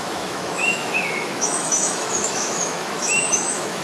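A small bird chirping in short phrases several times, high and thin, over a steady low hiss.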